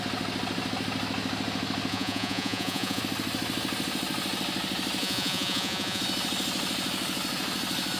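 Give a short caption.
Sawmill saw running steadily while ripping a squared timber lengthwise, a continuous machine drone with a fast low pulse.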